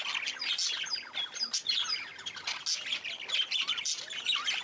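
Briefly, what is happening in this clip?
A flock of budgerigars chattering together, a dense, continuous mix of warbles, chirps and squawks from many birds at once.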